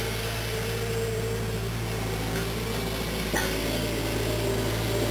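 A steady low mechanical hum with faint wavering tones over it, and a single faint click a little past halfway.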